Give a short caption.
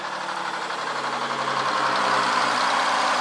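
1963 GMC Crackerbox's turbocharged inline 6-71 Detroit Diesel two-stroke engine pulling the cabover tractor down the road.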